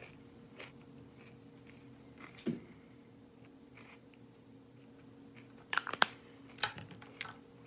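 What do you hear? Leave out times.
Scattered clicks and taps of makeup being handled, a concealer stick and brushes picked up and set down.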